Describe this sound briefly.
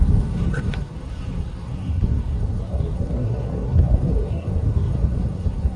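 Wind buffeting the microphone with an uneven low rumble.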